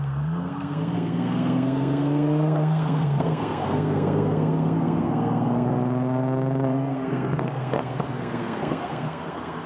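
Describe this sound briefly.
Sports car engines accelerating away, each rev climbing in pitch and stepping down at the gear changes.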